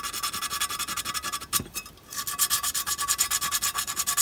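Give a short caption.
Sandpaper rubbed back and forth by hand on a tinplate clockwork locomotive body, taking off a thick spot of paint.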